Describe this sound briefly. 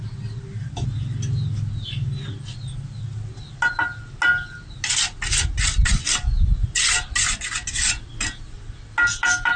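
A steel trowel scraping and clinking against a metal mortar pan.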